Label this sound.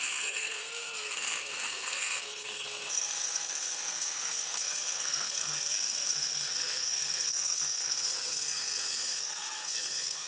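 angle grinder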